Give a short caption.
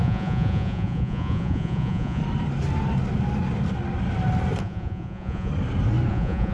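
Off-road 4x4's engine running under steady load while driving over a rough dirt road, heard from inside the cab.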